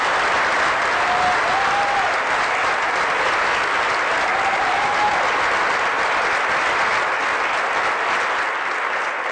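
A roomful of people applauding, steady and sustained, with a couple of short calls rising over the clapping.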